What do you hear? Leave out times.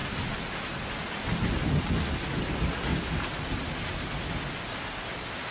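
Steady rain falling through a thunderstorm, with rolling thunder.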